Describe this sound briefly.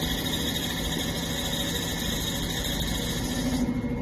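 Mini CNC lathe running.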